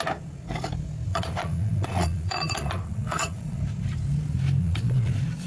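Glass dessert bowls clinking against each other and on a tiled counter as they are unstacked and set out: about ten sharp, irregular clinks, several close together near the middle, over a steady low rumble.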